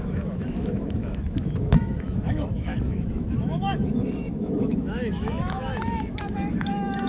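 Wind rumbling steadily on the microphone, with a single sharp thump about one and a half seconds in: the kick of the rubber kickball. After it come distant shouts and calls from players across the field, most of them in the second half.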